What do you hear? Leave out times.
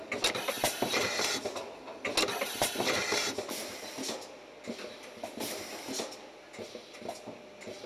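Automatic aerosol can filling machine running.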